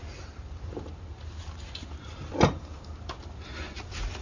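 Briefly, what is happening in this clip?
Handling of bolts and tools.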